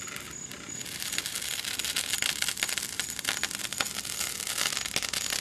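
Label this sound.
molten metal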